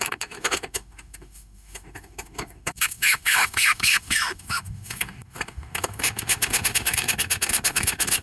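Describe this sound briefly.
Hand tools working the rear trailing arm mounting bolts: scattered metal clinks and scrapes.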